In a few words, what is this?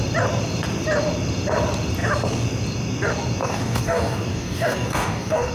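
dog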